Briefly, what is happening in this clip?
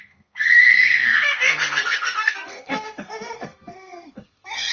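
Baby laughing: two long, high squeals of laughter.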